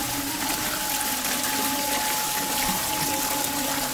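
Water falling from several spouts of a concrete cascade and splashing into a pool, a steady rush, with a faint steady hum underneath.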